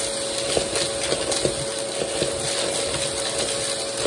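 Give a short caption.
Vacmaster vacuum running steadily while its hose sucks up small hard bits (coins, beads, sequins, washers), which rattle and click through the tube.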